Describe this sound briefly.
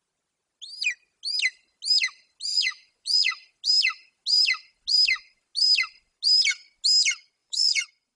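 Golden eagle calling: a long series of about twenty high, thin whistled calls, each sliding steeply down in pitch.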